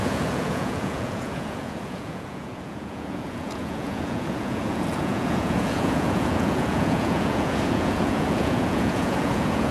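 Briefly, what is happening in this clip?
Steady rushing of sea water washing over a rocky shore.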